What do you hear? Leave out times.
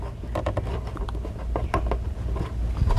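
Cables and a rubber grommet being pushed by hand into a variable frequency drive's terminal compartment: irregular clicks, taps and scraping.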